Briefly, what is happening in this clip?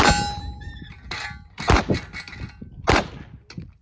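Four handgun shots fired at a steady pace.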